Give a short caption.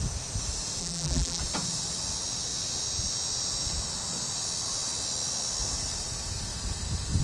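Insects chirping in a steady high-pitched chorus, with occasional low bumps and rumbles on the microphone.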